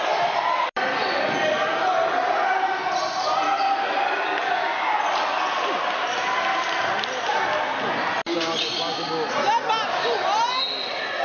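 Live sound of an indoor college basketball game: the ball bouncing on the hardwood court amid the voices of players and spectators, echoing in the gym. The sound drops out briefly twice, about a second in and again about eight and a half seconds in.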